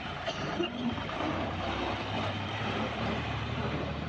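Ghazi 65 HP tractor's diesel engine running as the tractor pulls its trolley away, the engine note rising a little about one and a half seconds in.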